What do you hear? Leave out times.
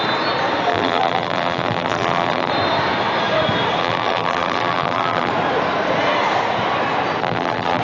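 Steady din of a large exhibition hall full of volleyball courts in play: volleyballs being hit and bouncing on the hard floor on many courts, under a constant babble of players' and spectators' voices.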